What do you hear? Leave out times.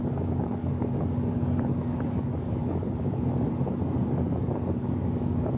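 Diesel engines of a landing-craft cargo vessel running steadily under way: a low rumble with a constant hum.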